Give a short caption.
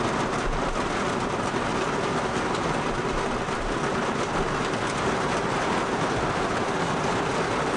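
Heavy rain pouring down in a dense, steady hiss.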